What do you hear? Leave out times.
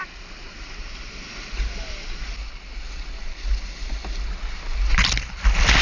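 Rushing white water churning around a kayak.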